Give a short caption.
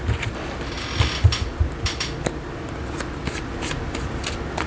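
A deck of tarot cards shuffled by hand: a steady run of irregular card clicks and flicks.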